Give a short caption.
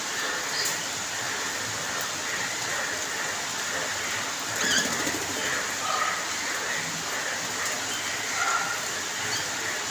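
Steady rain falling on a paved courtyard and standing water.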